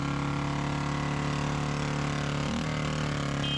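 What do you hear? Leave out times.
Quad bike engines revving up and down in repeated surges, in several short cuts.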